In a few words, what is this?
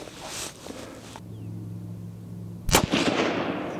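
rifle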